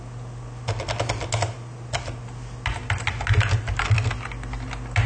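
Typing on a computer keyboard: faint, irregular key clicks in short runs, starting about half a second in.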